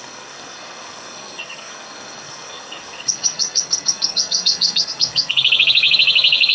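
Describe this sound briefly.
Wood warbler singing three songs. Each is a run of sharp high ticks that speeds up into a shivering trill, over a steady background hiss.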